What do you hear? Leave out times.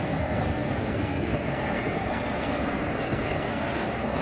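Freight train wagons rolling past, a steady rumble of steel wheels on rail with some clatter.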